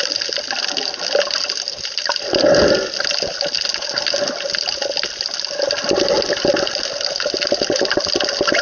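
Muffled underwater water noise picked up by an action camera inside its waterproof housing, with a swell about two and a half seconds in and a run of quick crackles through the second half.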